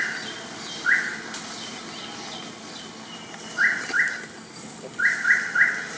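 A small bird chirping: soft, short calls that each rise quickly in pitch, single at first, then a pair about four seconds in and a quick run of three near the end.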